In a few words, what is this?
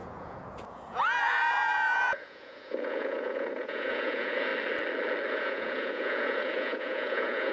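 explosion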